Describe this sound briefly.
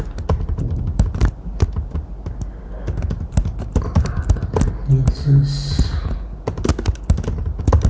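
Typing on a computer keyboard: a rapid, irregular run of key clicks throughout.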